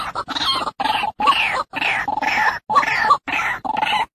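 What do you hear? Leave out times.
White-breasted waterhen calling.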